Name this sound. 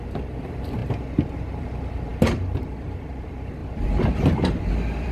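garbage truck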